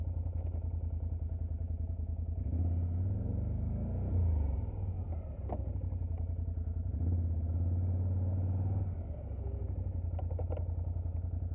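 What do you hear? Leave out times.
Engine of a handlebar-steered motor vehicle running at low road speed on gravel: a steady low hum that eases off and picks up again a couple of times. A few sharp ticks sound over it.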